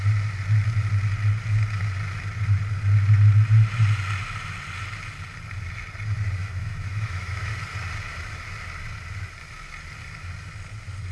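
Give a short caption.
Skis sliding on groomed snow under a low wind rumble on the camera's microphone.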